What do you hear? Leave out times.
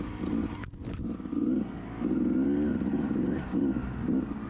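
Dirt bike engine revving up and down over and over as the rider works the throttle along a trail.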